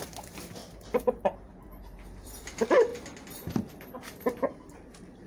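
Aseel chickens clucking in short calls, with a louder squawk about two and a half seconds in, as a rooster harasses a hen. A brief rush of wing flapping comes at the very start as the rooster flies at her.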